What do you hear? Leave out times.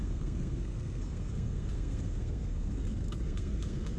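Steady low rumble of a motorcycle engine idling close by, with road traffic.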